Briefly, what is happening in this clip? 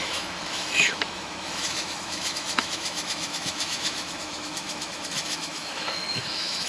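Ground coffee being poured from a plastic bag into a reusable mesh drip filter.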